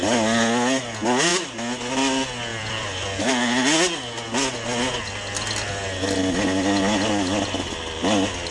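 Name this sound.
dirt bike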